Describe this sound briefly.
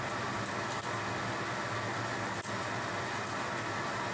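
Small paring knife cutting and shaving raw broccoli stems held in the hand.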